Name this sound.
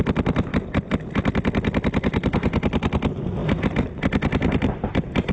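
paintball marker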